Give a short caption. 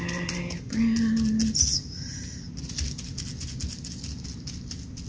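Paintbrush dabbing paint onto plastic bubble wrap, with faint light taps and crinkles.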